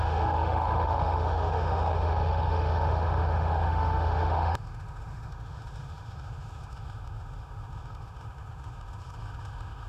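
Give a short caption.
B-25 Mitchell bomber's twin Wright R-2600 radial engines running, growing steadily louder as the aircraft rolls along the runway toward the microphone.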